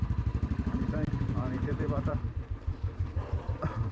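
Motorcycle engine running at low speed, a steady low throb of evenly spaced firing beats. A voice speaks over it during the first two seconds or so.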